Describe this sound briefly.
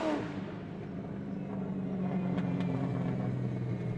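2023 Audi RS5's twin-turbo V6 running through 034 Motorsport downpipes and an AWE Touring exhaust. It revs up loudly, blips a few times.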